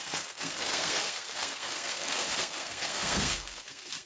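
Clear plastic poly bag crinkling and rustling as it is pulled open and a cap is worked out of it, with a low thump about three and a half seconds in.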